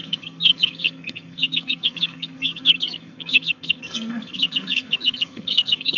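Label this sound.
chicks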